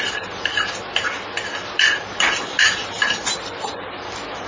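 Light, irregular clicks and taps of a small plastic bowl knocking against the rim of a mixing bowl as spices are shaken out of it onto flour, with two sharper knocks about two and three seconds in.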